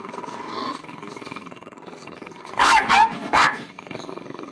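Small dog growling in play, then three loud, sharp barks close together about three seconds in, demanding its toy.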